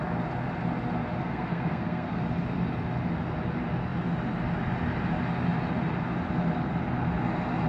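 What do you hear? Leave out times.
A Sea King rescue helicopter running on the ground.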